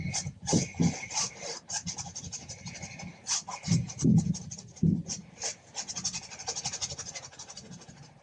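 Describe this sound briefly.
Paintbrush scrubbing acrylic paint onto canvas.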